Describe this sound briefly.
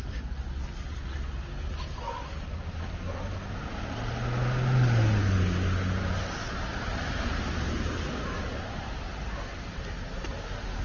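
Street traffic on a residential road: a steady rumble of cars.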